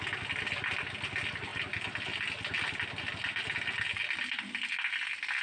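Motorcycle engine idling while it drives a water pump, then switched off about four seconds in, once the tank is full. A lighter rattle carries on after the engine dies.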